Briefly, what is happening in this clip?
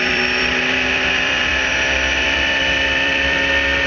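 Sbarro Spyder race car's engine heard from the open cockpit at speed, its note rising and falling with the throttle.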